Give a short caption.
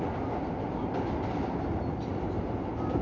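R160 subway car running along the track, heard from inside the car.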